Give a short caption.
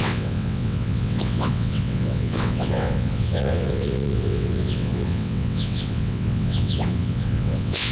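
A whip being swung and cracked.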